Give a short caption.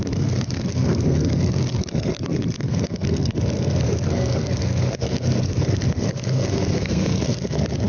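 Steady, loud rush of wind buffeting the microphone over the running noise of a vehicle moving along a rain-soaked road in a storm.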